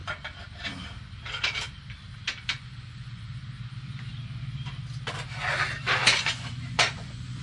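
Sliding miter saw being handled and adjusted: a run of sharp clicks, clanks and knocks of metal and plastic parts as the saw head and fittings are moved, busiest a little past the middle. A steady low hum runs underneath.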